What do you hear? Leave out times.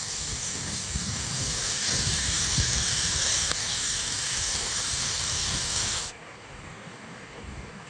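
Chicken breasts sizzling in hot oil on cast-iron pans, a steady hiss that jumps in loudness several times, with a couple of sharp clicks.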